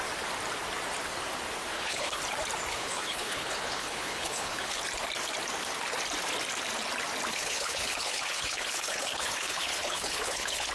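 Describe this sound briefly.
Shallow water running over stones, with splashing and trickling as wood smoking chips are soaked in a plastic tub and the water is poured out through the fingers.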